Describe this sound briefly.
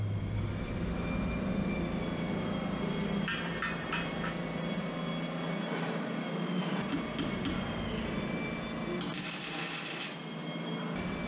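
Metalworking shop noise over a steady low hum, with a few sharp knocks and two short bursts of hiss.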